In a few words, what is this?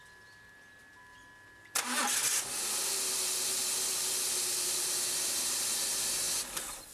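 car engine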